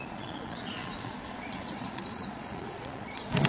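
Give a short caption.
Outdoor ambience with small birds chirping now and then.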